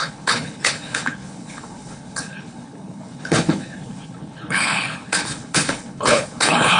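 Spoons clinking and scraping against ceramic bowls and plates during a meal, a scattered run of small clinks with one sharper knock about three and a half seconds in. Two short stretches of eating noise from the mouth come in the second half.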